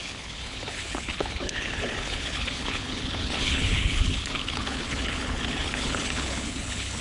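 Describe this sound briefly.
Mountain bike riding down a gravel and rock downhill trail: tyres crunching over stones and the bike clattering and rattling over bumps, with wind rumbling on the camera microphone.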